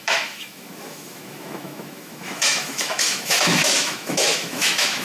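Two Rhodesian Ridgebacks scuffling in play: a quick run of short knocks and scrabbles of claws and paws on a wooden floor and against furniture, thickening from about two and a half seconds in.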